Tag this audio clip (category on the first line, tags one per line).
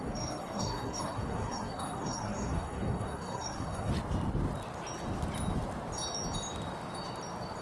Soundscapes > Other
chimes
clang
jangling
metal
noisy
wind
wind-chimes
windchimes
windy